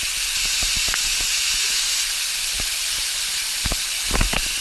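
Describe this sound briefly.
Waterfall rushing, heard from behind the falling water as a steady hiss, with many sharp ticks and splats of spray hitting the action camera's housing.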